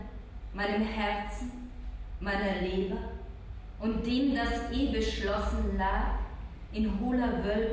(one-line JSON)
{"title": "Salon Petra - Salon Petra: T.S.Eliot + Lautreamont", "description": "kathrin and monica from salon petra performing Lautreamont", "latitude": "52.49", "longitude": "13.43", "altitude": "48", "timezone": "GMT+1"}